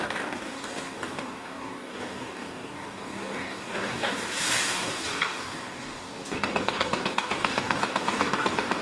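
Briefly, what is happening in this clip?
Caterpillar excavators tearing down a reinforced-concrete bridge: engine running with irregular knocks and crunches of concrete and rebar as a demolition jaw bites into the deck.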